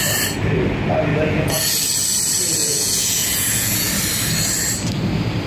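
Handheld fiber laser welder working on 2 mm aluminium, giving a high-pitched hiss in two bursts: one under a second long at the start, then a longer one of about three seconds beginning one and a half seconds in, over a steady low machine hum.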